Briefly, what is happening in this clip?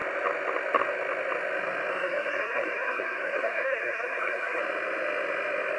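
Electric hand mixer running steadily on a low speed, its beaters working through thick choux paste, with a steady motor whine.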